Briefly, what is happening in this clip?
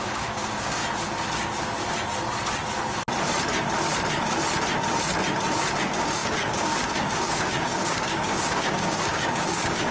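Heidelberg GTO 46 offset printing press running and feeding sheets: a steady mechanical clatter with a rapid, even beat and a faint steady whine.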